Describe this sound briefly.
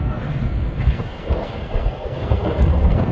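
Wind buffeting the microphone over a steady low rumble, recorded from a car pacing a freight train hauled by diesel locomotives.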